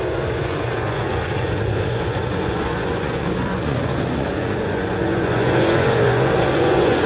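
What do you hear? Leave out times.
Dirt late model race cars' V8 engines running hard around a clay oval.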